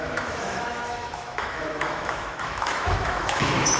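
Table tennis rally: a celluloid ball clicking off the bats and the table, a string of sharp ticks about two a second.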